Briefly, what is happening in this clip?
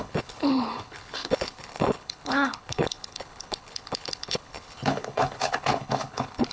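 Handling of an Apple Siri Remote, its box and a plastic case on a desk.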